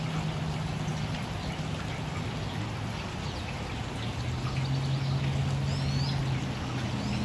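Steady spring rain falling on a blossoming tree, with a few short bird chirps, one near the start and a couple more near the end. Under it runs a low steady hum that shifts pitch a couple of times.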